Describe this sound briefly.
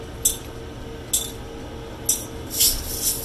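Steel balls being dispensed one at a time into the plastic cuvettes of a Stago Start 4 coagulation analyzer.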